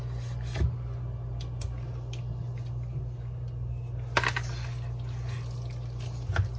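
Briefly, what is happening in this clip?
A plastic spoon pressing and stirring margarine into moist cornbread dressing in a foil pan: soft wet squishing and scraping, with four short clicks as the spoon knocks against the pan. A steady low hum runs underneath.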